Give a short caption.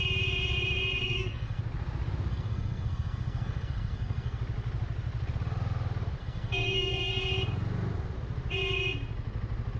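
KTM 250 Duke motorcycle's single-cylinder engine running at low revs in stop-and-go traffic.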